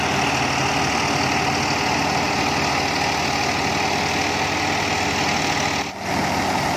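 Tractor diesel engine running steadily under load, driving a wheat thresher through its PTO shaft, the engine and the thresher's drum making one continuous mechanical drone. A short dip in the sound comes about two-thirds of the way through.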